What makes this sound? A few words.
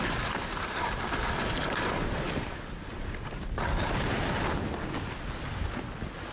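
skis on snow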